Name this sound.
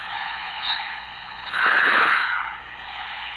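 diver breathing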